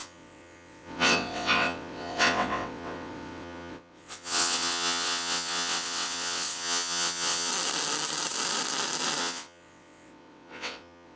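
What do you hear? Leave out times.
Aluminum being arc-welded.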